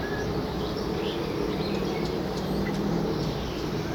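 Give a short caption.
Outdoor garden ambience: scattered short bird chirps and calls over a steady, even background noise.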